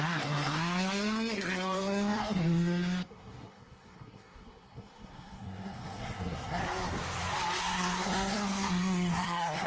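Rally car engine revving hard as the car accelerates through the gears, cutting off suddenly a little over two and a half seconds in. Then a rally car engine rises again from a distance and grows loud, with brief dips in pitch at gear changes near the end.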